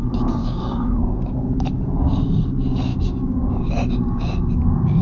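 Loud, steady low drone of sound-design rumble, with scattered clicks and crackles over it.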